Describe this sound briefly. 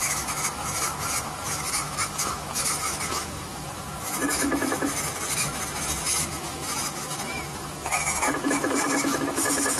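Staedtler Noris pencil writing on Fabriano Ecoqua paper: faint scratching of the graphite in short strokes, with brief pauses between words.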